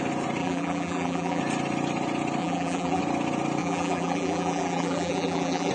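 Motor boat engine running steadily, a constant even drone.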